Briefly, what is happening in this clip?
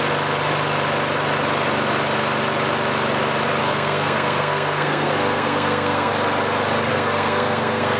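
Briggs & Stratton Classic 35 single-cylinder four-stroke lawnmower engine running just after being restarted following a service.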